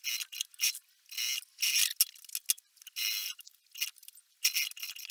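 Industrial straight-stitch sewing machine stitching bias binding onto a fabric flap, running in short stop-start bursts with brief pauses between them.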